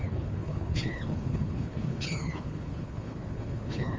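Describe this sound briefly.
Gulls calling overhead.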